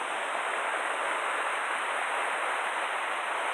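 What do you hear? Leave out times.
Loud, steady rush of whitewater from a mountain stream's cascades and waterfall, swollen after a typhoon.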